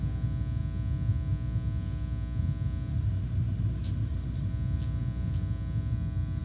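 Steady electrical mains hum and buzz in the sound system. Four faint ticks come about half a second apart midway through.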